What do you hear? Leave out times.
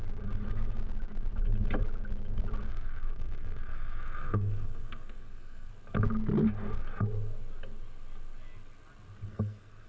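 Rumble and rattle picked up by a bicycle-mounted camera riding over a stone-paved promenade.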